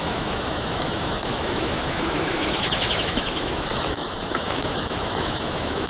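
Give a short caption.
Small knife cutting and stripping the leaves off an acerola twig held in the hands: faint, scattered clicks, snaps and rustles.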